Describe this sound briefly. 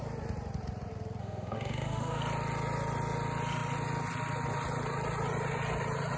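Small engine of a stripped-down Ariens riding mower running hard as it is driven over rough ground, its level rising and falling.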